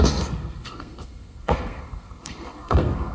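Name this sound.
footsteps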